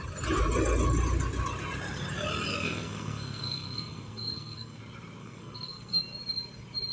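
A medium-sized diesel bus rumbles past close by and fades as it pulls away. In the second half a series of short, high-pitched chirps comes in, loudest near the end.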